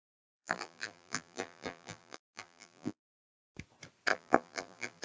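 Chef's knife mincing fresh ginger on a plastic cutting board: a faint run of light, even knocks of the blade on the board, about four a second, with a short pause partway through.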